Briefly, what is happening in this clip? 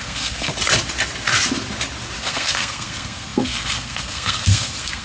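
Scattered light rustles and taps of paper and craft supplies being handled on a work surface.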